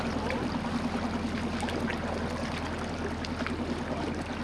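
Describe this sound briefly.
Engine of a classic wooden motor launch running slowly as it passes close by: a low, steady throb over water lapping at the hull.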